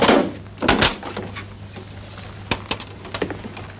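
An interior door being opened: a thunk, then two sharp latch clicks about a second in, followed by a few fainter clicks, over a steady low hum.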